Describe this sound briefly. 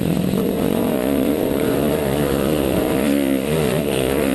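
Dirt bike engine heard on board while riding a dirt trail, the revs rising and falling again and again with throttle and gear changes.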